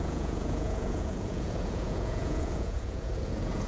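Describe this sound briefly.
Go-kart engine running hard around a track, its revs rising and falling through the corners, with a heavy low rumble on the kart-mounted camera.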